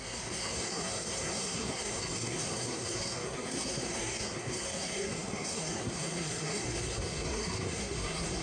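Loud, steady mechanical noise: a rushing sound with several steady high whining tones over it, starting abruptly and holding throughout.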